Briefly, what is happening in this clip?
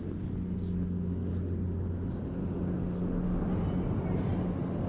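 Gondola terminal machinery running.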